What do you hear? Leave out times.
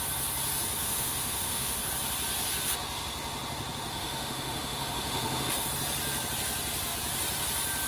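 Band saw resawing a teak slab, with a steady machine hum under the hiss of the blade cutting the wood.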